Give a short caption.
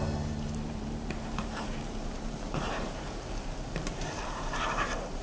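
Soft scrambled egg cooking with a faint sizzle in a nonstick frying pan, as a nylon spatula scrapes and pushes it in from the edges, with scattered light taps of the spatula against the pan.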